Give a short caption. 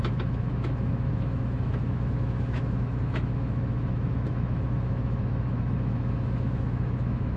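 Large diesel farm machinery engine running steadily, a deep even hum.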